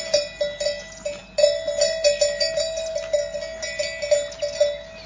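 A bell on a grazing cow clanking irregularly, a few strikes a second, each strike ringing on. The clanking starts abruptly just after the beginning and cuts off shortly before the end.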